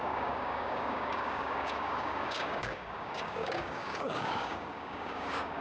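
A storage cabinet door inside a motorhome being handled over a steady rushing background: one sharp knock almost three seconds in, then a couple of softer clunks.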